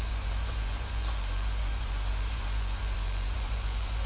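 Steady low electrical hum with an even hiss underneath: the background noise of the recording during a pause in speech.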